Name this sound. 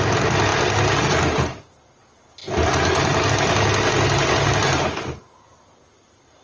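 sewing machine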